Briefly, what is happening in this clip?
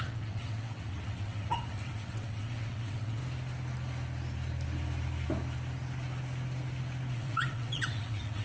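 A steady low mechanical hum, with a few short high chirps.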